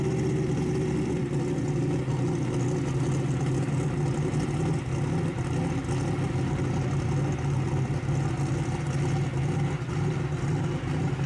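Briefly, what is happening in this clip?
Drag-racing engines idling loudly and steadily as the cars creep toward the starting line.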